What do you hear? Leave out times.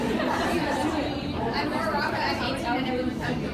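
Speech only: people talking and chattering in a large room, poorly captured so that the words are unclear.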